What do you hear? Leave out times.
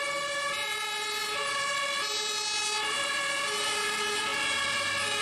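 German fire engines' two-tone sirens (Martinshorn) sounding from several vehicles at once, their high-low alternations overlapping out of step as the fire brigade convoy passes on an emergency run.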